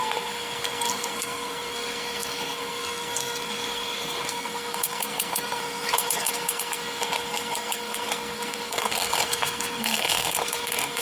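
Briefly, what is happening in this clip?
Chef's knife chopping onion on a cutting board: quick runs of sharp taps with pauses between, over a faint steady hum.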